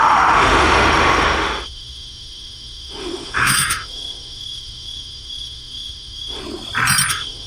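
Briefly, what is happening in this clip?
A tractor engine starting and running in stretches, cutting out in between.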